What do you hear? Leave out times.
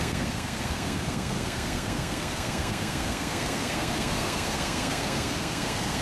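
Loud, steady roar of river rapids: heavy white water churning over and around boulders.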